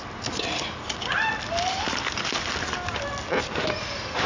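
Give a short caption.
Fillet knife cutting a large African pompano's fillet away from the carcass, with scattered sharp clicks and crackling, tearing sounds as the blade works along the bones and the flesh is pulled back.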